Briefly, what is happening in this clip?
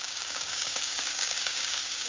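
Chopped onions and cubed potatoes frying in hot oil in a karai: a steady crackling sizzle that grows somewhat louder in the latter part.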